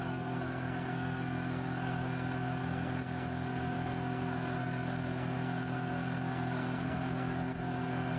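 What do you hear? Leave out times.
Boat motor running steadily with a rush of wind and water.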